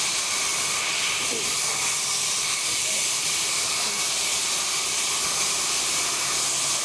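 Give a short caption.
Sawmill machinery running: a steady, even rushing noise with a low hum under it.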